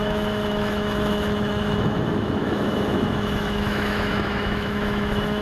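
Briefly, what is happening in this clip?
Bixler foam RC plane's electric pusher motor and propeller running at a steady throttle in flight, heard from the onboard keychain camera as a constant pitched hum over the rush of air.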